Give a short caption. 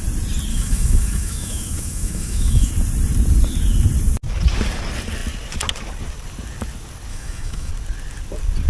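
Wind buffeting the microphone with a low rumble, with water moving against a fishing kayak's hull and a few sharp clicks.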